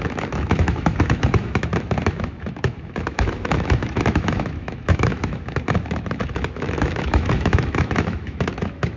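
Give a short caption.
Fireworks display.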